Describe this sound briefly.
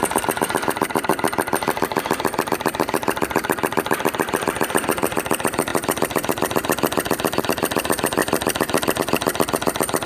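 Home-made Philip Duclos-design flame-sucker (vacuum) engine running, giving a fast, even train of sharp pops and clacks as its valve draws in the flame and snaps shut each stroke.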